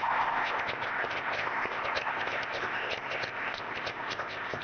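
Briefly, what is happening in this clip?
Audience applause: many hands clapping at once in a dense, steady patter.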